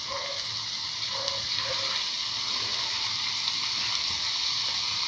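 Potato, garlic and chickpea-flour fritter batter sizzling as it fries in a little hot oil in a pan, a steady hiss that grows slightly louder as a second spoonful goes in.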